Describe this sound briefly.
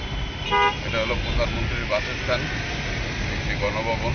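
Steady engine and road rumble inside a moving ambulance's cabin.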